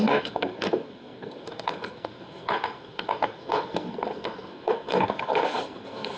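Scattered light metallic clicks and taps from braided faucet hoses and their fittings being handled against a chrome faucet body and sink.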